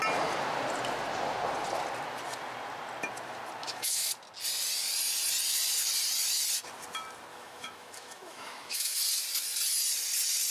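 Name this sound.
aerosol spray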